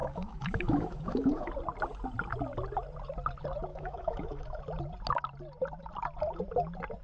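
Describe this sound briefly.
Flowing river water gurgling and bubbling, with many small irregular clicks over a low rumble.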